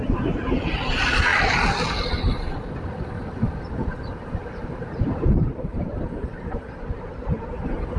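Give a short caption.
Wind rushing on the microphone and rumble of a bicycle rolling over the road.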